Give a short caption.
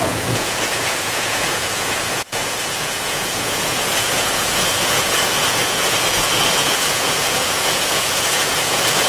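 Heavy downpour hissing steadily onto trees during a summer thunderstorm.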